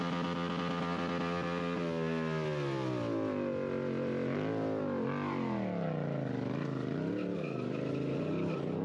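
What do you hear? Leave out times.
Motorcycle engine revved hard and held high during a burnout, the rear tire spinning in place.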